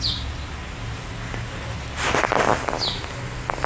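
A bird calling outdoors: a short, high, falling chirp repeated about once a second. About halfway through comes a brief louder noisy burst, and a couple of sharp clicks follow near the end.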